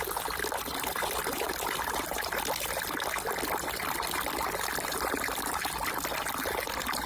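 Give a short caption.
Water running and splashing in a steady, crackling rush that cuts in abruptly.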